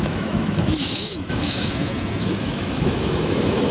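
Small model steam boat whistle giving two high-pitched toots, a short one and then a longer one.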